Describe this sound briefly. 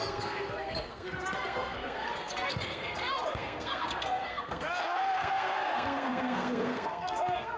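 Basketball being dribbled on a hardwood gym court during play, the ball's repeated bounces mixed with players' and spectators' voices.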